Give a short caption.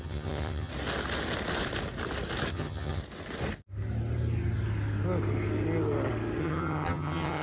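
Foil balloons crinkling and rustling against a phone, heard as dense irregular crackling.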